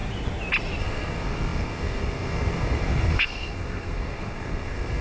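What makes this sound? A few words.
woodpecker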